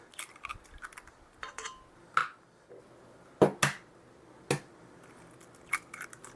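Eggs being cracked and emptied into a stand mixer's steel bowl: a scattered run of short sharp clicks and taps of shell, the loudest a quick pair about three and a half seconds in.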